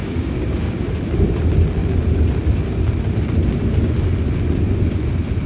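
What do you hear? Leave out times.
Thunder rolling over steady rain.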